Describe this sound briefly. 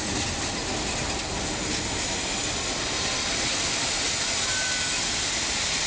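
Passenger train hauled by a CC 201 (GE U18C) diesel-electric locomotive passing at close range.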